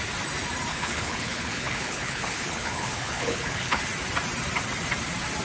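Band sawmill running steadily as its blade saws lengthwise through a log, a continuous machine noise with a faint high whine. Several sharp clicks come through in the second half.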